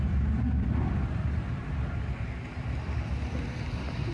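Steady low rumble with faint voices in the background.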